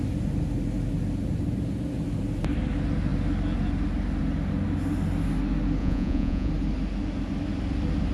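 Steady low rumble on a moving ferry's open deck: wind buffeting the microphone mixed with the ship's engines, with a faint steady hum.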